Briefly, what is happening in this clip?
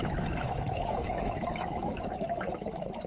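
Scuba breathing recorded underwater: a diver's exhaled bubbles rush and gurgle out of the regulator in four long surges, with quieter inhales between.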